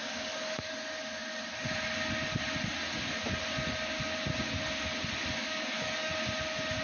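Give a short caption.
Metal lathe running steadily with a constant machine hum and whine while machining an air breaker hammer piston.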